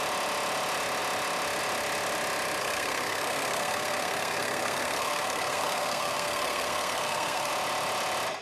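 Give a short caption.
A power tool running steadily against the seized rusty suspension hardware.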